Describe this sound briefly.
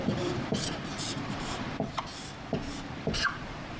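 Marker pen scratching and squeaking on a whiteboard as words are written: a quick run of short strokes, some with a brief squeak.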